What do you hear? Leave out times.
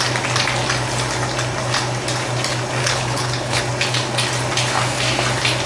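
Greater Swiss Mountain Dog puppies lapping and smacking at wet puppy mush in their bowls on their first solid meal: a continuous, irregular patter of small wet clicks and slurps over a steady low hum.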